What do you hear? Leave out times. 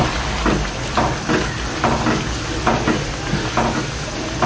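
Chicken in tomato gravy sizzling and simmering in a pan.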